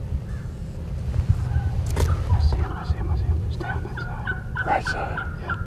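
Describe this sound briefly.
Wild turkey gobblers gobbling again and again at close range, each gobble a quick rattling call.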